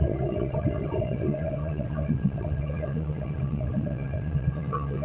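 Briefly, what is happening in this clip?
Excavator's diesel engine and hydraulics running with a steady hum, heard from inside the cab, slowly getting quieter as the bucket is lowered.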